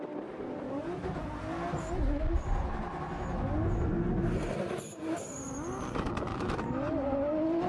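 Toyota Supra drift car's engine revving up and down hard as it slides, with tyre squeal over it. It gets louder toward the end.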